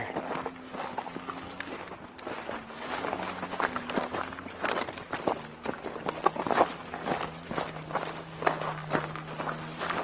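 Footsteps crunching over rocky, brushy ground at an uneven walking pace, with gear and clothing brushing along. A faint steady low hum runs underneath.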